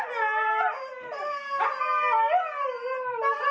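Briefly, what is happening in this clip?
Several Siberian huskies howling together: overlapping drawn-out howls that slide in pitch.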